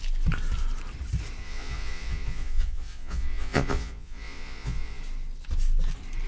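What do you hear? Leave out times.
Plastic parts of NECA action figures being handled, twisted and swapped by hand: rubbing and scraping with scattered clicks as limbs and heads are worked off and pressed on.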